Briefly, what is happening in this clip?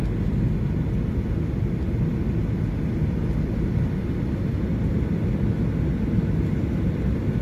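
Steady low cabin rumble of a Boeing 737-800's CFM56-7B turbofan engines and the airflow over the airframe, heard from a window seat on approach with the flaps extended, with a faint high whine above it.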